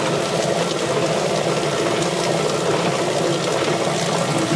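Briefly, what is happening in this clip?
Tub-style chicken plucker running with scalded birds inside while a garden hose sprays water into the drum: a steady motor hum under the hiss and splash of water.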